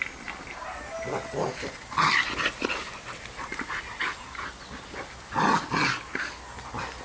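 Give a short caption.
A dog's short grunts and growls as it plays, pushing a ball around with its nose. About a dozen brief, scattered sounds.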